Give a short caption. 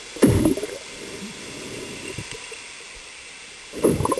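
Underwater recording of a radio-controlled model submarine.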